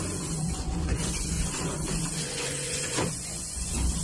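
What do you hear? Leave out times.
Automatic sleeve-placket sewing machines with Brother 7300 sewing heads running in cycles.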